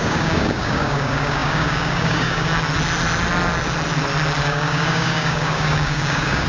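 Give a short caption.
Electric motors and propellers of a hexcopter multirotor, heard from a camera mounted on the craft: a steady buzzing drone with wind rushing over the microphone.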